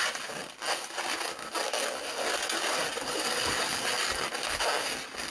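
Latex twisting balloons rubbing and squeaking against each other and the hands as a petal loop is twisted and locked into a balloon flower, with several sharper squeaks along the way.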